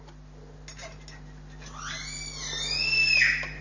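A pet's long, high-pitched call, beginning about two seconds in and lasting under two seconds, rising and then falling in pitch.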